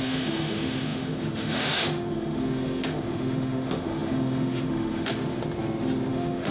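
Sesame seeds pouring into a glass jar with a steady hiss that stops about one and a half seconds in, followed by several small clicks and taps as plastic lids are pressed onto glass jars.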